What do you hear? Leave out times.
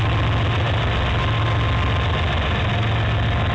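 CSX diesel-electric freight locomotives passing at close range, their engines a loud steady drone.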